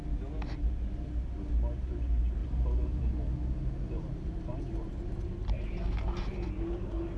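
1959 Chevrolet Bel Air engine and road noise heard from inside the cabin while driving slowly: a steady low rumble throughout.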